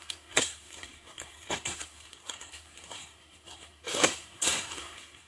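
A few short, faint thuds and scrapes of a long pole being worked into an oil palm fruit bunch on the ground, the loudest pair about four seconds in.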